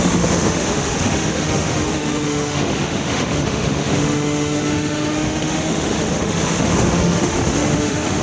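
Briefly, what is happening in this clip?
A vehicle's engine running steadily under way, its drone drifting gently up and down in pitch, under a constant rush of wind noise.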